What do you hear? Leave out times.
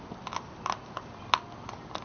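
Pit bull puppy chewing a dried pig ear.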